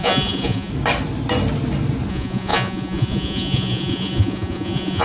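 Whole spices sizzling in hot oil in a steel kadhai as they are roasted for a tadka, stirred with a steel ladle that clinks and scrapes against the pan about five times.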